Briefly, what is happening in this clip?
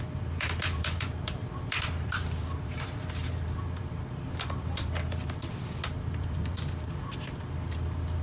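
Plastic screen bezel of a Dell Inspiron laptop being pried off the lid with a plastic pry tool: irregular sharp clicks and snaps, some in quick clusters, as its clips let go. A low hum pulses steadily underneath.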